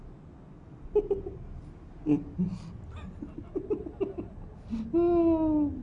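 Short bursts of a person's giggling laughter, then one long drawn-out call, about a second long, that drops in pitch at its end.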